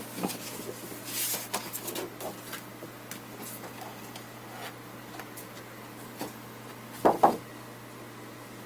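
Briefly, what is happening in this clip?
Light clicks and knocks of things being handled on a desk.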